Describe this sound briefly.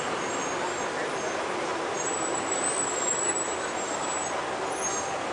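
Steady airport apron noise of jet engines running at idle, an even rushing hum.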